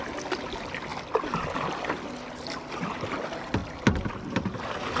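Kayak paddle strokes in calm water: the blades dip and splash irregularly, with drips and a few sharp knocks of the paddle.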